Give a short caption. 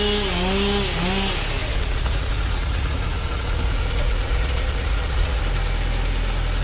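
A log truck's diesel engine running hard under load while the loaded truck turns around over a bed of stripped acacia bark and branches, with crackling of debris under the tyres.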